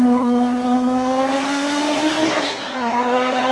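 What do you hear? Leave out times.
Audi 90 IMSA GTO race car's turbocharged five-cylinder engine running hard at high revs.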